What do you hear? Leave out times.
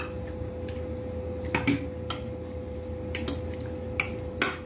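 Metal utensils clinking, tapping and scraping against dishes in irregular, scattered strikes, over a steady hum.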